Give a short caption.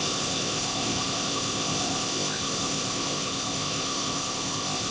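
Steady, loud roar of power-plant machinery with a constant high whine.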